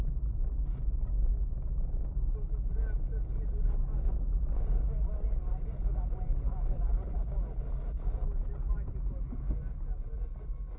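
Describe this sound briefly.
Car interior noise while driving slowly over a rough dirt and gravel road: a loud, steady deep rumble of engine and tyres, with occasional small knocks.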